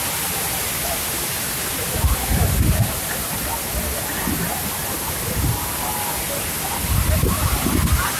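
Steady rushing hiss of a waterfall, water pouring down a rock face, with crowd voices faint beneath it. Brief low rumbles come about two and seven seconds in.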